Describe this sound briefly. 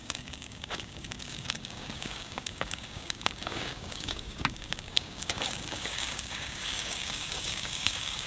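Egg and rice sizzling in a black iron pan over a wood fire, stirred with a metal ladle, with the fire crackling throughout.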